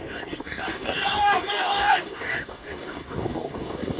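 Shouts and calls from players and onlookers across an outdoor pitch, loudest about a second in, over wind rumbling on the phone's microphone.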